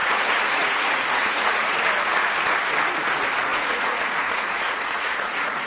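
Theatre audience applauding: dense, steady clapping from many hands, tapering slightly near the end.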